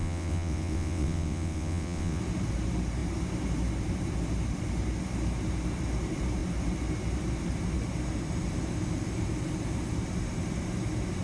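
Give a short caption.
Boeing 767-300 cabin noise heard from a seat over the wing during the climb after takeoff. The jet engines at climb power and the rush of airflow make a steady, deep rumble with a hiss above it.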